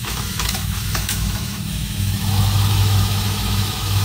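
JVC HM-DH40000U D-VHS VCR fast-forwarding a tape: a steady motor whir with a low hum, growing a little louder about halfway through, with two faint clicks in the first second and a half.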